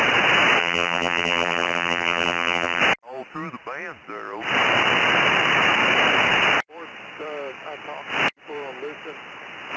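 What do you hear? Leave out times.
ANAN 8000DLE software-defined radio receiving in upper sideband on the 20 m amateur band: a steady hiss of band noise, cut off sharply above about 3 kHz by the receive filter.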